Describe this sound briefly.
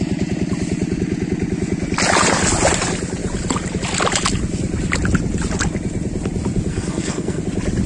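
A small engine running steadily with a fast, even pulse.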